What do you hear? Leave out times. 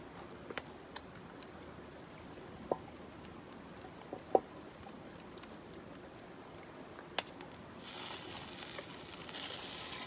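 Food sizzling in hot oil over a campfire.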